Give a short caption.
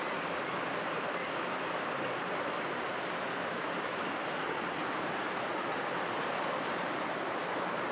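A small rocky stream rushing and cascading over stones, giving a steady wash of running water.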